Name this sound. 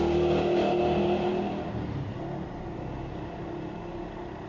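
vehicle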